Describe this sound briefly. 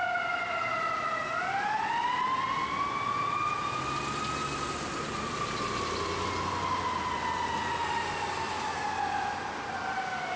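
Fire engine siren wailing, its pitch sliding slowly down.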